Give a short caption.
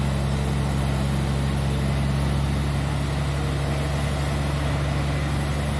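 Band sawmill machinery running steadily with a low, even engine hum.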